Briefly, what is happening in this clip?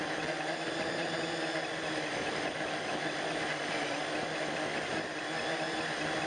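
Multirotor drone's electric motors and propellers running, a loud steady buzz whose pitch wavers slightly as it holds and adjusts its hover. Heard from a camera mounted on the drone itself.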